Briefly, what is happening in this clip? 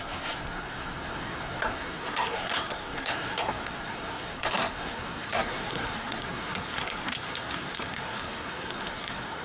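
Clinks and knocks of stainless-steel camp cookware (pot, mug and spoon) being handled, in two bursts of sharp metallic strikes over a steady background noise.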